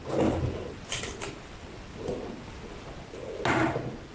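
A few scattered knocks and clinks of kitchen utensils and dishes being handled on a counter. The loudest knock comes about three and a half seconds in.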